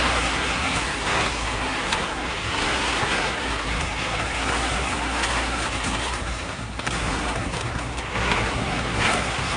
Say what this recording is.
Sound effects > Natural elements and explosions
Hard Rain on Jeep Roof - Interior
Hard rain on roof of Jeep Wrangler. Interior recording.
rain, raindrops, raining, vehicle, weather